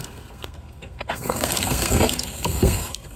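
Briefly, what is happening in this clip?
Rummaging through plastic garbage bags for empty aluminum drink cans: rustling, crackling plastic mixed with the clatter and clink of cans being handled and dropped into a plastic milk crate, in irregular bursts.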